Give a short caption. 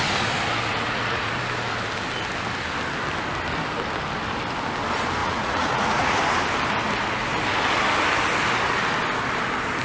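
Wet-street ambience in the rain: a steady hiss of rain and wet pavement, with cars swishing past on the wet road several times.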